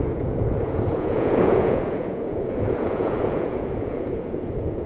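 Small sea waves washing onto the shore, with one swell of surf about one and a half seconds in, and wind rumbling on the microphone.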